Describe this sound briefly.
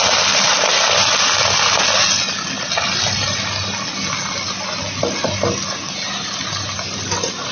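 Wet chopped red amaranth leaves hitting hot mustard oil in a karahi.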